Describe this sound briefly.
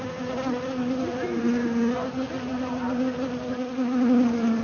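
A bee buzzing in flight.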